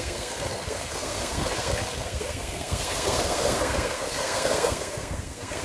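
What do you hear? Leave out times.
Small waves washing onto a shallow beach, with wind buffeting the microphone.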